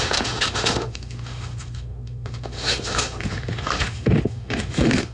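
Paper rustling, crinkling and tearing as strips of paper are handled, in spurts, with two sharp knocks a little under a second apart near the end.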